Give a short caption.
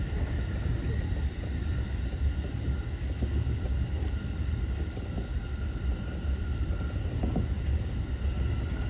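Keihin-Tohoku Line electric commuter train running along the line, heard from inside the front car. A steady low rumble of wheels on rail comes with frequent clicks over rail joints, and a faint steady whine sits above it.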